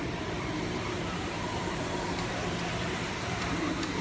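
Kärcher ride-on floor scrubber-dryer running with a steady motor hum.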